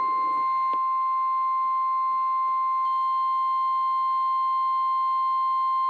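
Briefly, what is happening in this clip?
NOAA weather radios sounding the 1050 Hz warning alarm tone ahead of a severe thunderstorm warning.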